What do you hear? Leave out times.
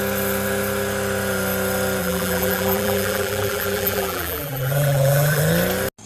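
Caterpillar D6R XL bulldozer's diesel engine working, its pitch sagging and recovering as it takes load.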